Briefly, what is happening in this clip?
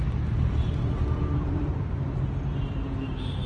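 Steady rumble of road traffic passing on a city street.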